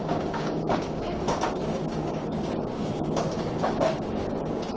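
A whiteboard being wiped with a duster and then written on with a marker: a handful of short scrapes and taps over steady room hiss.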